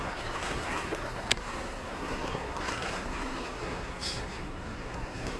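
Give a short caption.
Steady rush of river water below the dam.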